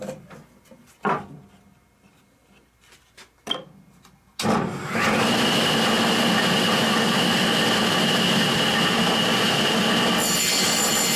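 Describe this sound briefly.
A few light knocks.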